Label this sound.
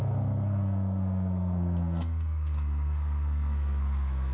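car exhaust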